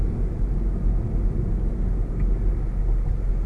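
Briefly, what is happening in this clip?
A 2016 VW Golf GTI Performance's 2.0-litre turbocharged four-cylinder engine and its tyres, heard from inside the cabin while driving at town and country-road speeds: a steady low rumble.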